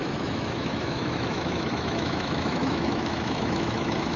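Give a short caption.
Diesel engine of a double-decker coach running as the coach manoeuvres slowly close by, growing gradually louder.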